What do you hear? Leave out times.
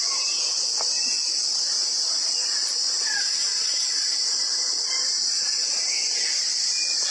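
Steady high-pitched drone of rainforest insects, with scattered short bird calls rising and falling over it.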